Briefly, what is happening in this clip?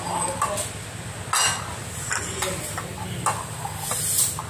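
Metal cutlery clinking against ceramic bowls while raw eggs are beaten: scattered taps.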